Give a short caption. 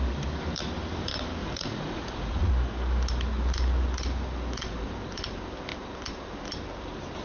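Leica SL camera with a Voigtländer 35mm F2 Ultron lens being handled: about twenty sharp, irregularly spaced clicks of its controls, over low rubbing and handling noise.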